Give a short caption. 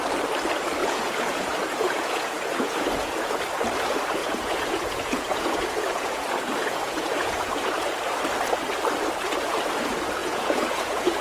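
Shallow rocky stream rushing steadily over stones, with a few faint brief clicks.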